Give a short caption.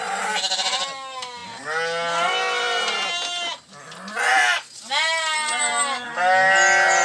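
A flock of sheep bleating, call after call, several overlapping, with wavering pitch.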